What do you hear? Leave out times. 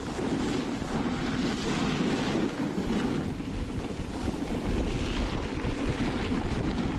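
A snowboard riding down a groomed piste, its edges scraping over packed snow in uneven swells, with wind buffeting the camera microphone.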